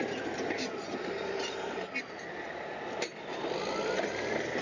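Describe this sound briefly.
Crawler bulldozer with a ripper working rocky ground: its diesel engine running steadily.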